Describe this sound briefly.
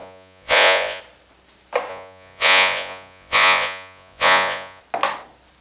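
A series of about twenty sharp strikes or bangs, irregularly spaced, each dying away in a short echo.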